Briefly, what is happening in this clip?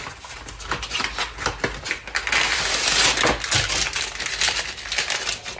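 Wrapped puff pastry sheet being pulled from its cardboard box and unwrapped.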